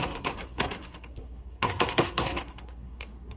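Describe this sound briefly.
Sliced onions and garlic sautéing in oil in a frying pan: an irregular crackle of small pops.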